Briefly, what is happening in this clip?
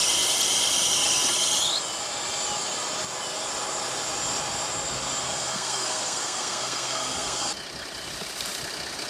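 Vehicle winch winding in its cable under load, pulling the bogged four-wheel drive toward a ground anchor dug into the sand: a steady high whine with a hiss.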